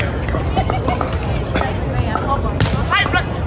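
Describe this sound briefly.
Volleyball rally on sand.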